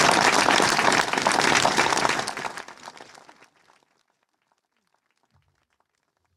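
Crowd applauding, a dense patter of many hands clapping that fades out from about two and a half seconds in, silent by about four seconds in.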